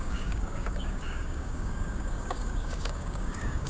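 Light clicks and rustles of a bundle of electrical wires being handled, over a steady outdoor background with a couple of faint bird calls near the end.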